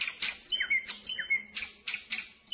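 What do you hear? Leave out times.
Ashy drongo singing.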